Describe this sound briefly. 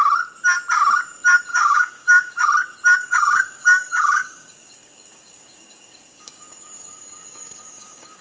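Ferruginous partridge calling.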